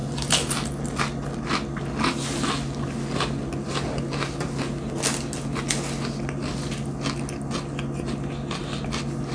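Close-up chewing of a mouthful of saltine cracker topped with a sardine, onion and cracked peppercorns: crisp crunches, frequent in the first half and thinning out later.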